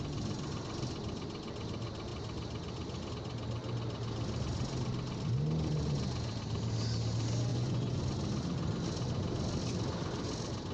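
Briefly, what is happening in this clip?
Isuzu GXZ tractor unit's diesel engine running, heard from inside the cab while the truck drives slowly through traffic, its low note shifting as it pulls and slows.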